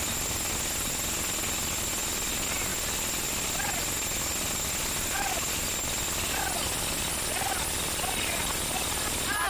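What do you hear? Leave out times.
Pneumatic jackhammer hammering continuously into rock and hard ground, starting almost at once and running without a break. A steady high-pitched whine runs through it.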